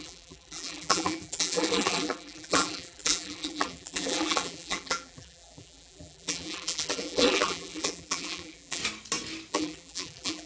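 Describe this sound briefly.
Flat metal paddle stirring and scraping a pot full of chickpeas in a large aluminium pot: a quick rattle and scrape, stroke after stroke.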